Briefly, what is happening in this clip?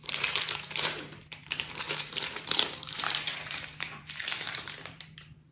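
Plastic candy wrapper of a licorice-stick packet crinkling and rustling as it is handled and pulled open with hands and teeth.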